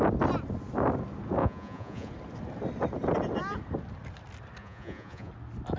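Wind buffeting the microphone in a steady low rumble, with a few short, high-pitched voice sounds from a young child, one about three and a half seconds in.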